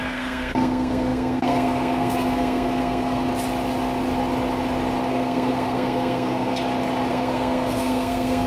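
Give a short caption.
A 3 HP belt-driven blower pulverizer, an electric-motor spice hammer mill, running at full speed with a steady whine.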